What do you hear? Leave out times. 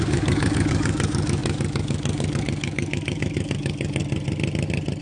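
Small lawn-tractor engines running and revving as off-road lawn tractors drive through mud, the pitch rising and falling.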